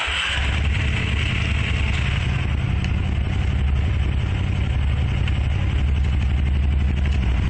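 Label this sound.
motorcycle engine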